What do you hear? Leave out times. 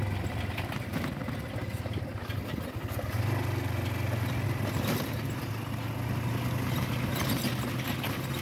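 Motorcycle engine of a tricycle running steadily, heard from inside its sidecar while riding, with a few sharp knocks and rattles from the cab along the way.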